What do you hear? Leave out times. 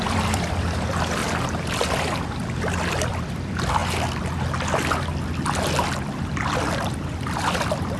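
Footsteps wading through floodwater.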